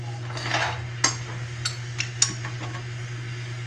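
A few sharp clicks and light knocks of hard objects being handled, with a short scrape about half a second in, over a steady low hum.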